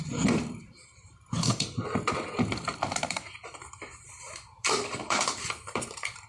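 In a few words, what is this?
electric drill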